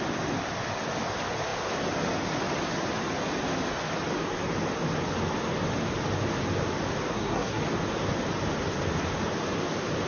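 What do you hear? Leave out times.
Steady rush of flowing water running through a flooded stone culvert tunnel.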